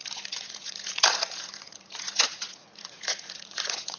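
Trading-card pack wrappers crinkling and being crumpled by hand, in a run of rustling bursts with the loudest crackles about a second in and near halfway.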